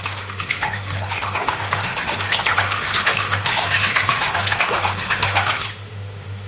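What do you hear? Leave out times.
Wooden hand churner (madhani) spun back and forth in a plastic bowl of yogurt thinned with water, giving a wet sloshing, splashing churn as the lassi is beaten smooth.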